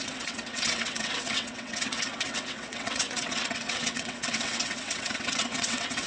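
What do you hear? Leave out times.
A machine running: a steady hum with a dense crackle of small clicks over it.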